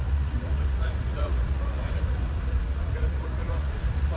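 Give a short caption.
Steady low rumble of outdoor city noise, with faint voices here and there.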